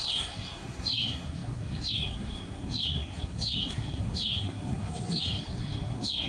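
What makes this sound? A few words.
bird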